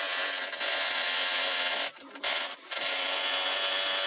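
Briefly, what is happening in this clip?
Jackhammer chiselling into a concrete floor slab, running in long stretches with several brief stops as the bit is lifted and reset.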